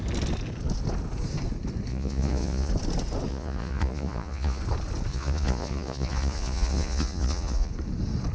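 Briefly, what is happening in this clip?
Wind buffeting the action-camera microphone on a fast downhill mountain-bike descent, over the rolling of tyres on a dry dirt trail and a continual clatter of knocks and rattles from the bike over rough ground.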